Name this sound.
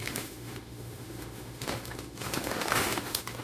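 plastic bag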